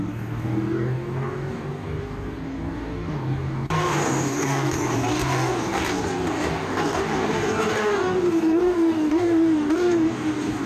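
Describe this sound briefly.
Race car engines running at speed, their pitch rising and falling as several cars pass one after another.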